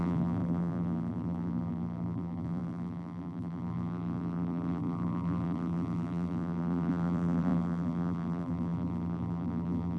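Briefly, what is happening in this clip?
Motorcycle engine running while the bike is ridden, with road and wind noise. Its pitch rises and falls a few times with the throttle.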